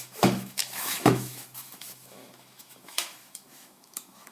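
Cardboard shipping case holding eight boxes of cards being turned over and set down on a tabletop: two solid thumps in the first second and a half, then a few light taps and rubs of hands on the cardboard.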